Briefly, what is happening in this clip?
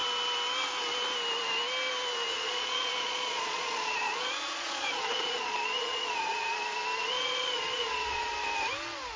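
Cordless battery electric chainsaw motor running at a steady high whine, its pitch sagging now and then as the chain cuts into a log.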